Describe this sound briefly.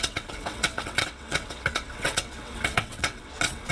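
Popcorn popping in the heated kettle of a theater-style popcorn machine, with oil sizzling and a steady low hum from the stirring motor.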